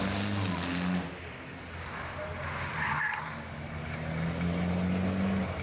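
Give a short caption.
A car being driven hard round a track corner, its engine revving up and down through the gears, with a few short tyre squeals.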